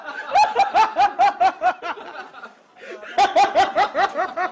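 Loud, rapid laughter, a rhythmic 'ha-ha-ha' of about six beats a second, in two bouts that break off briefly about halfway through.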